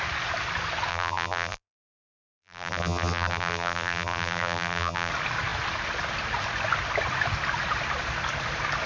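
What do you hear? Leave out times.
Small stone garden waterfall, water trickling and splashing steadily over stacked rocks, with a faint steady hum underneath.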